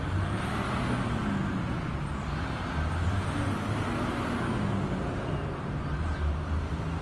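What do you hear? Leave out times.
Subway train running slowly along elevated steel track: a steady low rumble of wheels on rails with a thin steady whine above it.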